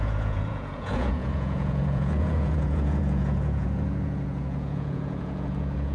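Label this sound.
semi truck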